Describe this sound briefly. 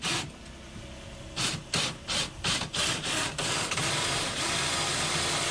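Knocks and metal clanks of a trailer being hooked up to a pickup and its tongue toolbox worked, over a steady low hum.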